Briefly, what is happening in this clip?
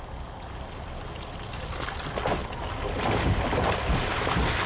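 A Land Rover Freelander's engine labouring and revving as it drives through deep muddy ruts, with the wheels churning mud and water.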